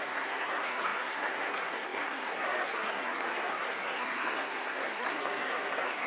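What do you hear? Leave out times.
Audience applauding, a dense, even clapping that holds steady without a break.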